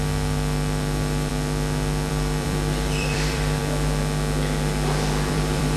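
Steady electrical mains hum with several overtones, with a faint brief noise about three seconds in and another about five seconds in.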